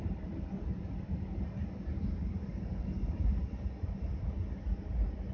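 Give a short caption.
Cabin noise of a Boeing 737-900ER taxiing on concrete: a steady low rumble with a faint steady hum running under it.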